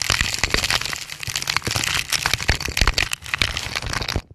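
Dense crackling and crinkling right against the camera's microphone, many sharp clicks packed together, as something is dumped over the upward-facing camera. It cuts off abruptly near the end.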